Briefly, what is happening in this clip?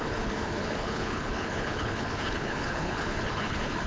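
Wind buffeting the microphone over the steady drone of motorboats running across the water.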